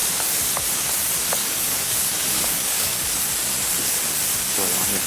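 Vegetables frying in a hot pan, a steady sizzling hiss, with a few light clicks of a utensil.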